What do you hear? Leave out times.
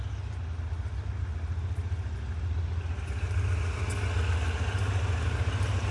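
Diesel container freight train on the nearby track: a steady, loud low rumble.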